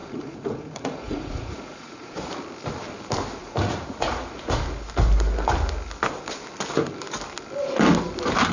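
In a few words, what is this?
camera handling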